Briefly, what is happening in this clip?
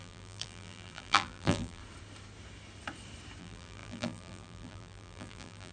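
A few light clicks and knocks in a small plastic tub as an African bullfrog shifts its body with a hamster in its jaws.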